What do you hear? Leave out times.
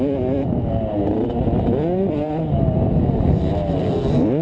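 Motocross bike engine heard from on board, running loud at racing speed. Its pitch rises and falls again and again as the rider accelerates, shifts and backs off.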